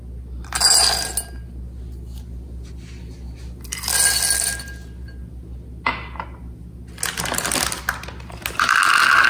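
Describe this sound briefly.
Whole nuts (almonds, pistachios and hazelnuts) poured from measuring cups into a glass bowl, clattering and clinking against the glass in several separate pours.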